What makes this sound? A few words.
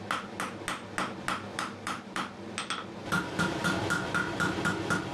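hammer on anvil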